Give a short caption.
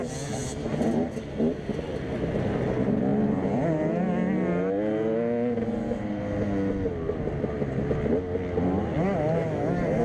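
Dirt bike engine revving up and down over and over as the rider works the throttle and gears over rough ground, heard up close from a camera on the bike.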